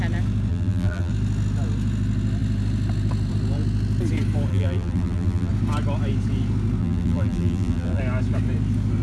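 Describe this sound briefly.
A steady, loud, low engine drone, like a vehicle idling close to the microphone.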